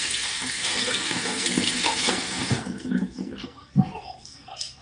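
Water running from a tap into a sink, shut off abruptly about halfway through, then a single knock a second or so later.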